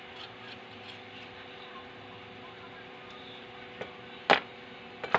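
Small hard parts and tools being handled and set down on a workbench: a few sharp clicks from about three and a half seconds in, one of them loud, over a steady background hum.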